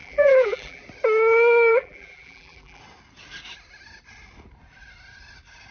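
metaDog robot dog making dog-like vocal sounds from its speaker: a short cry falling in pitch, then a longer, steady one. Fainter noises follow as its head moves.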